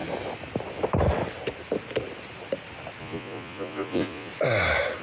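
A phone being handled and moved about on a bed: scattered clicks, knocks and rustles, with a louder thump about half a second in. Near the end there is a short sound of about half a second that falls in pitch.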